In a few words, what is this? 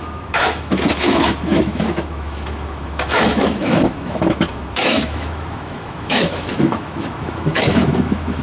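scraping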